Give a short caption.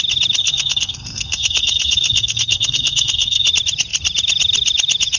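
Green leaf katydid (walang kecek, a night-singing bush cricket) singing.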